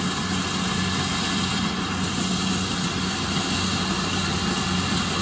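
Kubota DC-70 rice combine harvester running steadily while cutting through a rice paddy: a constant diesel engine drone with a strong low hum.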